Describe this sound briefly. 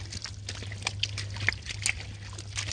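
Thick wet mud squelching and sucking as hands and boots dig through a mudflat.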